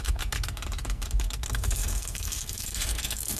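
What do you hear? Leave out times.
Long acrylic nails tapping quickly on a Jeep's steering wheel and interior trim.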